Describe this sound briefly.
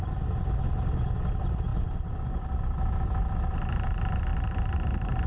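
Cruiser motorcycle engine running steadily while riding at road speed, with wind rushing over the handlebar-mounted microphone.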